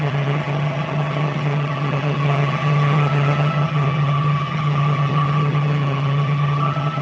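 Steady machinery drone: a loud, constant low hum with a fainter steady whine above it, unchanging throughout.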